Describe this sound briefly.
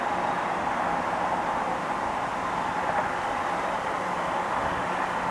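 Steady background hum of distant vehicles, with a faint steady tone running through it.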